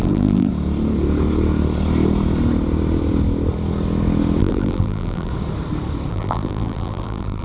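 Bajaj Pulsar NS125's single-cylinder engine running through an aftermarket SC exhaust while the bike is ridden along, its note rising and falling slightly and easing off over the last few seconds.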